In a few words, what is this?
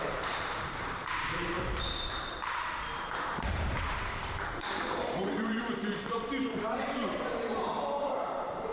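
table tennis ball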